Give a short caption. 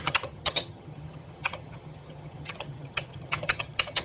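Typing on a Commodore 128's keyboard: runs of quick key clicks with short pauses between them, over a faint low steady hum.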